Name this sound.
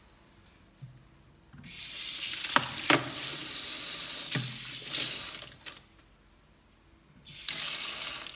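water tap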